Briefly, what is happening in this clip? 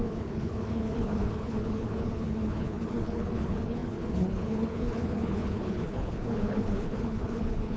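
Honeybees buzzing at a hive entrance: a steady drone of many wings as bees fly in and out, with no breaks.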